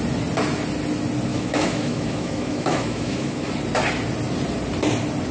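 A hard object knocking against a ceramic-coated panel, five sharp strikes evenly about a second apart, as a test of the coating's toughness. A steady low hum runs underneath.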